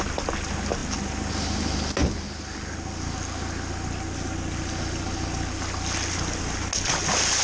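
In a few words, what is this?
boat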